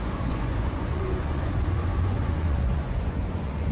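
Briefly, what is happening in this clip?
Steady traffic noise on a wet city street, tyres hissing on the wet road, with a low rumble of wind on the microphone.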